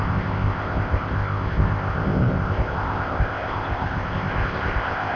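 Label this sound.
aircraft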